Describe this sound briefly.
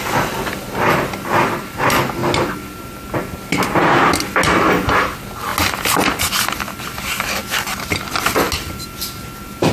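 Hands working on a carburetor being reassembled on a workbench: scattered light knocks and clicks of small parts being picked up and set down.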